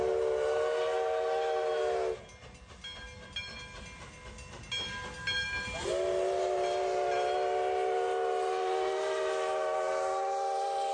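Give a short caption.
Nevada Northern No. 93, a 2-8-0 steam locomotive, sounding its steam whistle in four blasts (long, long, short, long), the standard signal for a road crossing. Between the blasts, the steam exhaust chuffs and steam hisses as the locomotive draws near and passes.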